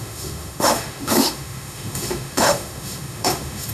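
Steel spatula scraping across a non-stick kadai as it stirs crisp fried bitter gourd rings and dry spice powder. There are about five separate scraping strokes, roughly one a second.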